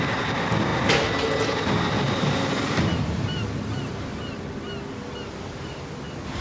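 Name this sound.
machinery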